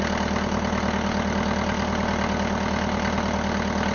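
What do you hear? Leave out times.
Mercedes-Benz W124's four-cylinder petrol engine running steadily at a slightly raised idle, its throttle held open by a cable, while water is sprayed into the open intake to decarbonize it.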